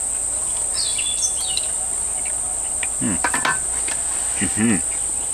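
Steady high-pitched chirring of insects in the grass, with a few brief high chirps over it. Two short murmured voice sounds come near the middle, and a sharp click just before three and a half seconds in.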